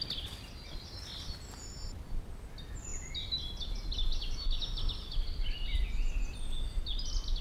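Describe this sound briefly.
A chorus of several songbirds singing, with many short, varied phrases and chirps overlapping, over a thin, steady high tone.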